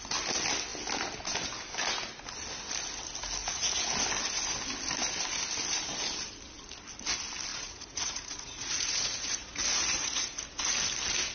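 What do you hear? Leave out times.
Plastic bag and paper mailer crinkling and rustling in irregular bursts as a parcel is unwrapped by hand, with a few short pauses.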